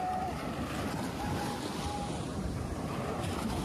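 Ocean waves washing onto a sandy beach, a steady surf wash, with wind rumbling on the microphone.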